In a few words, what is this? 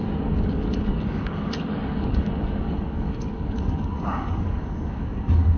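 fish splash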